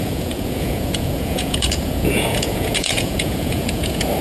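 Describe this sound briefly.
Scattered metallic clicks and clinks of climbing hardware, a foot ascender and carabiners, being handled while the foot ascender is taken off the rope.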